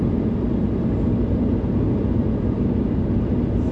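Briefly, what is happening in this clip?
Steady road and engine rumble heard inside the cabin of a car cruising at highway speed.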